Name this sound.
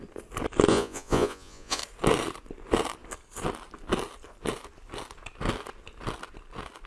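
ice chewing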